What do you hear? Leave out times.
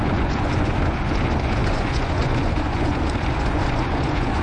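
Steady rush of wind over the microphone of a bike moving at about 25 mph, mixed with the rumble of bicycle tyres rolling over rough, cracked asphalt.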